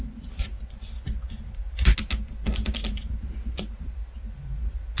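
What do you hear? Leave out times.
Craft handling on a tabletop.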